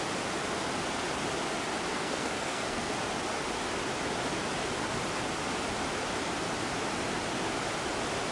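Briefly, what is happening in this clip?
Water of a cascading waterfall rushing and splashing over boulders: a steady, loud, unbroken rush.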